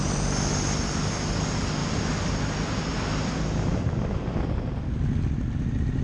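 Motorcycle engine running at road speed, with wind rushing past; the high rush eases about four seconds in.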